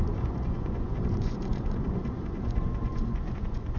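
Steady low rumble of a car driving, road and engine noise inside the cabin picked up by a dashcam microphone.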